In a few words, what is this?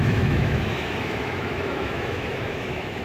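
background rumble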